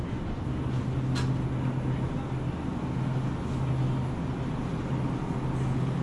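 Steady low hum of a supermarket interior alongside open refrigerated display cases, swelling and dipping slightly, with a single sharp click about a second in.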